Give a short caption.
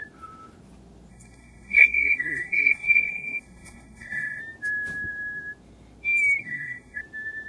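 A person whistling a slow tune: clear held notes that step down and slide between pitches, in short phrases with brief pauses between them.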